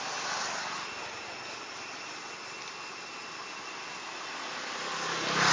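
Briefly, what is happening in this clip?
Road traffic: vehicles passing one after another, each swelling and fading away.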